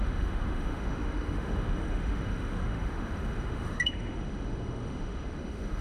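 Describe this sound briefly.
City street ambience: a steady low rumble of traffic.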